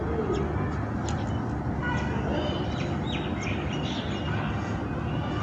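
Birds chirping, with a few short high calls from about two to three and a half seconds in, over a steady low hum. A couple of sharp clicks come right at the start.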